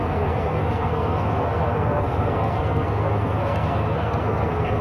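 Leyland Titan PD2 double-decker bus's six-cylinder diesel engine running steadily as the bus drives along, heard from on board with road noise, at an even level throughout.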